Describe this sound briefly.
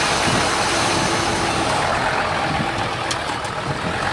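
Diesel engine of heavy earthmoving machinery running steadily, with frequent short clanks and knocks over it.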